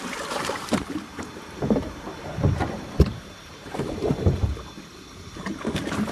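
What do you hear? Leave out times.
Cobia (ling) thrashing and splashing at the surface beside a small aluminium boat as it is held to be revived before release, with water slapping at the hull in irregular bursts and a few sharp knocks.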